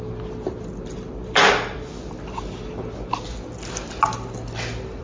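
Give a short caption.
Hands handling a wristwatch and its presentation box: light rustles and small clicks.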